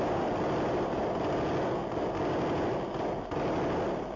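Loud, overloaded crackling din of dense gunfire from a combat recording, running without a break and cutting off suddenly near the end.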